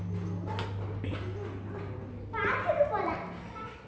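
A young child's voice calling out briefly, high-pitched, about two-thirds of the way in, over a low steady hum.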